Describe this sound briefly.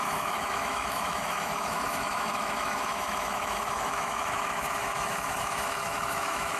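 Small geared electric motor driving a wooden Timberkits beam engine model through a belt, running with a steady whirring hum.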